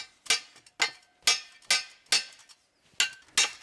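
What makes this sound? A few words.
sledgehammer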